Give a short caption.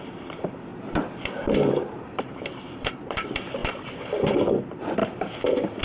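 Irregular clicks, knocks and rattles as a sewer inspection camera's push cable is fed into and pulled back along a clay sewer line, the camera head running into an obstruction.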